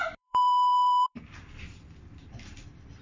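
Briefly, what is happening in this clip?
An edited-in censor bleep.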